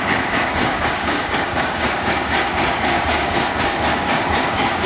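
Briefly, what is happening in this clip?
Jeweller's torch flame hissing steadily with a fast, even pulsing as it melts an old ring down in a clay crucible.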